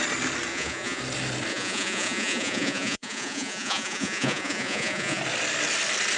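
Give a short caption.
Motorized Trackmaster Troublesome Truck running along plastic toy track: its small battery motor and gears whirring steadily with the wheels rattling on the track, breaking off briefly several times.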